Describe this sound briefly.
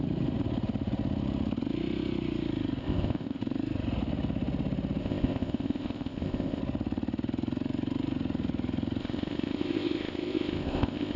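Dirt bike engine running while riding a rough trail, its pitch rising and falling with the throttle, with brief dips where the rider backs off.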